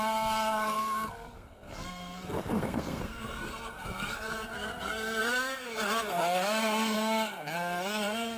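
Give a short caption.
Losi 5IVE-T 1/5-scale RC truck's petrol two-stroke engine revving up and down over and over as it is driven.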